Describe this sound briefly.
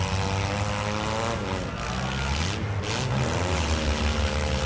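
Several compact demolition-derby cars' engines running hard and revving, the pitch repeatedly rising and falling, over a steady low engine drone.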